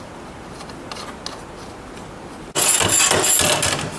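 Cordless DeWalt impact driver sending a mounting screw through a metal base plate into plywood: it starts suddenly about two-thirds of the way in and hammers with a rapid rattle for about a second and a half. Before that there are only a few faint clicks.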